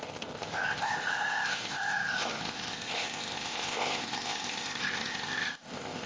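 A rooster crowing once, a long call of about a second and a half, over a steady low hum. Two sharp knocks follow, the first of them the loudest sound here.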